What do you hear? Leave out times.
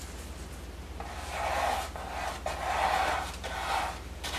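Small paintbrush loaded with oil paint stroking across a stretched canvas.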